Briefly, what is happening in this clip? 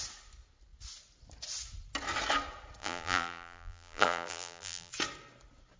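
Short straw broom sweeping dirt across a concrete doorstep into a metal shovel: a run of irregular brushing strokes.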